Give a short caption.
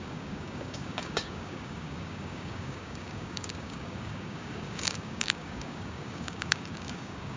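A few small, sharp clicks and crackles at a campfire.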